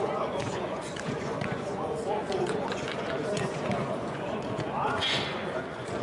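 A football being kicked several times on an indoor artificial-turf pitch, sharp separate knocks, over players' voices calling across a large hall, with one louder shout about five seconds in.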